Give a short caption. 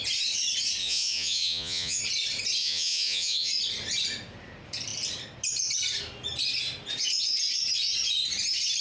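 Caged lovebirds chattering: a dense, continuous stream of high-pitched chirps.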